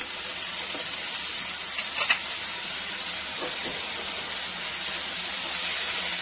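Chopped onion and tomato sizzling steadily in hot oil in a kadhai while being stirred with a spoon, with a few faint scrapes of the spoon against the pan.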